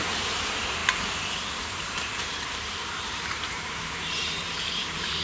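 Battered elephant foot yam bajjis deep-frying in hot oil in a kadai: a steady sizzling hiss, with a single light click about half a second in.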